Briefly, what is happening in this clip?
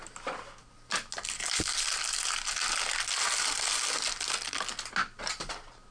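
Trading-card pack being torn open and its wrapper crinkled by hand.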